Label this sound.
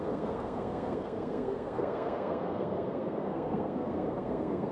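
rain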